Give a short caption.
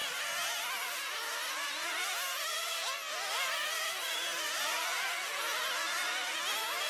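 A pack of nitro RC sprint cars racing, their small two-stroke glow engines buzzing at high pitch. The engines overlap, each rising and falling in pitch as it accelerates and eases off around the track.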